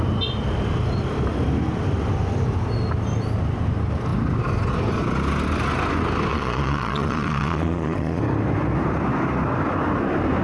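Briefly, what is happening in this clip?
Steady city road traffic heard from a moving bicycle, with wind rushing on the action camera's microphone.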